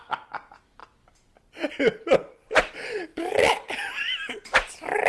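A man laughing hard in short bursts, with a brief pause about a second in before louder laughter.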